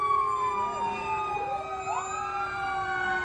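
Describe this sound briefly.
Fire truck sirens wailing, several at once.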